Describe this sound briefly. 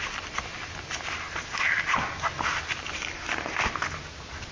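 A paper user manual being handled and opened, pages leafed through: scattered soft rustles with a few sharp taps and clicks.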